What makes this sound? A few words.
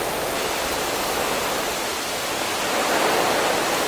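rain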